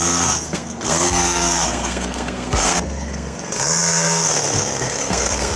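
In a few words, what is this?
tractor engine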